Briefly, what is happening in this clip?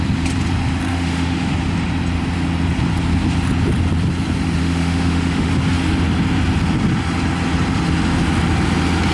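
Deutz 6160 P tractor engine running steadily under load while pulling a working Lely Welger RP 245 Profi baler-wrapper, with the baler's mechanical rattle over the engine hum.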